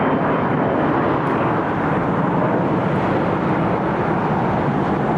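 Steady noise of jet aircraft engines, holding level without rising or falling.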